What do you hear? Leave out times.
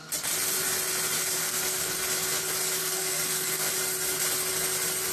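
Electric arc welding on steel: the arc crackles and hisses evenly through two long beads.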